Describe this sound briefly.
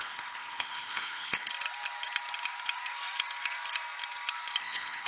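Socket ratchet clicking in quick, irregular runs as the ball joint fastener on a VW Jetta steering knuckle is turned loose, with metal tools clinking lightly.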